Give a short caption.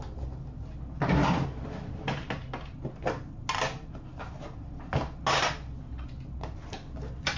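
Irregular clicks and knocks of trading card packaging being handled: a hockey card box opened and its black metal tin set down and its lid lifted off.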